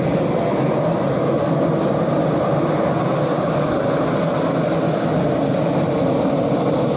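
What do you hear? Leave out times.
Airbus A320 jet engines running steadily as the airliner taxis past and turns away.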